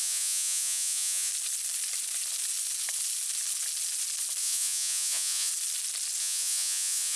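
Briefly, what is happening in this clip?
Pork belly frying in a pan: a steady sizzle with fine crackling.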